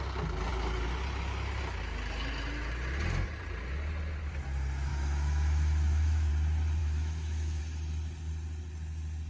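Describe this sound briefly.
New Holland tractor's diesel engine running steadily as it drives across a grass field with a fertiliser spreader on the back.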